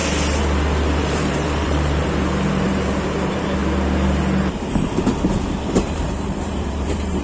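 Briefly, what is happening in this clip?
Garib Rath Express train moving along the track after pulling out of a station.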